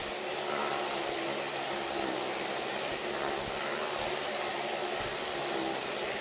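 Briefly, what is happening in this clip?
Motorcycles racing round the vertical wooden wall of a well-of-death, their engines held at steady high revs.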